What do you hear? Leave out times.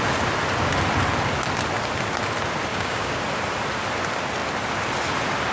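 Storm wind and rain beating on a North Face Triarch tent, heard from inside.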